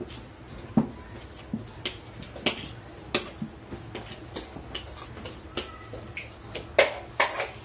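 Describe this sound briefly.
Metal spoon and fork scraping and clinking against a glass mixing bowl as thick oat-and-banana dough is stirred: irregular taps and scrapes.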